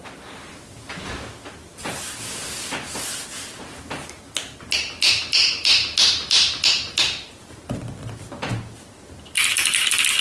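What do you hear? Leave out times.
Typing on a Discipline65 keyboard with clicky Cherry MX Blue switches. First comes a string of separate, loud, crisp keystrokes.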